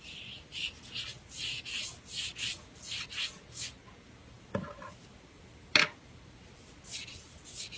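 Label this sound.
paintbrush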